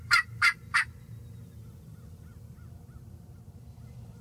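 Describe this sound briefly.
Wild turkeys calling: scattered single clucks.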